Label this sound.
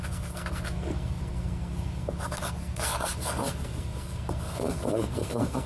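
rasp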